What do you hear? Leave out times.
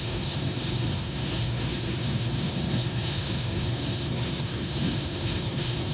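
Airbrush spraying paint in a steady, continuous hiss.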